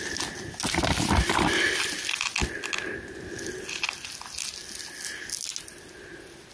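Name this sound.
glove handling rock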